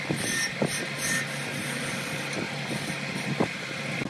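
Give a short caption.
Wood lathe spinning a large redwood blank while a hand-held turning tool cuts into it: a steady scraping hiss over the lathe's hum, broken by frequent sharp ticks.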